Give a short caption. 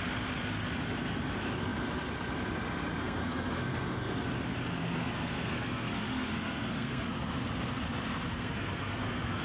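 Steady engine and road noise from inside a car driving through city traffic.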